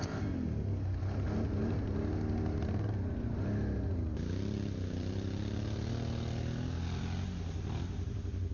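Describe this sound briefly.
Can-Am Outlander XMR ATV's V-twin engine running under load on a rocky trail, heard close up from on board, its revs rising and falling over and over as the throttle is worked.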